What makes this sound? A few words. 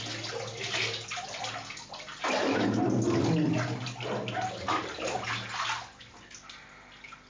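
bathtub water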